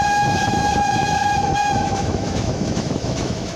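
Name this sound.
steam train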